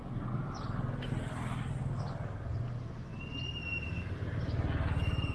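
A motor vehicle's engine running with a low rumble that grows to its loudest about four and a half seconds in and then eases off. A few short bird chirps sound over it.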